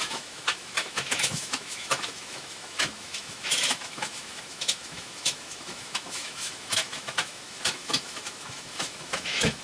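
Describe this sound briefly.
A MacBook Pro's aluminium bottom case being fitted back on and pressed down by hand. Irregular sharp clicks and taps come as its clips snap into place, mixed with some rubbing and handling noise.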